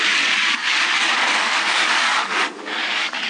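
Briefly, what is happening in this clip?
Skin being rubbed.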